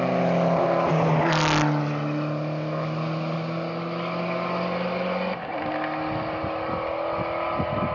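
Rally car engine at high revs, changing gear several times, with sharp exhaust pops and crackles as it comes off the throttle. The sound cuts off abruptly near the end, leaving a faint background.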